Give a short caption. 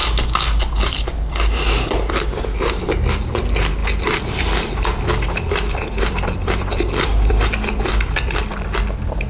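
Close-miked chewing of raw cabbage and spicy papaya salad with rice noodles.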